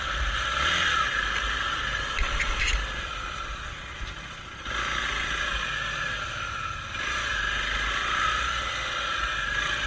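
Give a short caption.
Single-cylinder four-stroke trail motorcycle running while being ridden off-road, its engine note rising and falling with the throttle.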